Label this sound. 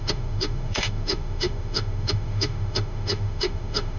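ticking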